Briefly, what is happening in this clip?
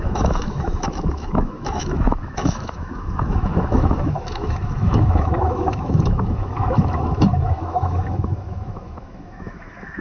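Underwater sound of a diver's camera in swell: low rumbling water surge and gurgling, with many scattered clicks.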